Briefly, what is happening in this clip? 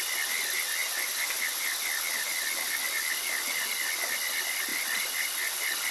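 Ambience track of a frog chorus: a steady, fast pulsing trill over a high, thin, steady whine.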